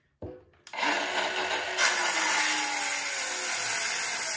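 Milwaukee M12 Fuel 5-3/8-inch brushless cordless circular saw: a click, then the saw starts about a second in and grows louder a second later as the blade bites into a 1-inch-thick, tight-grained old barn-wood board. It cuts on steadily, working hard through the hard wood.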